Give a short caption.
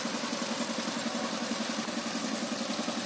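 Two-wheel power tiller's single-cylinder diesel engine idling with a steady, rapid chug.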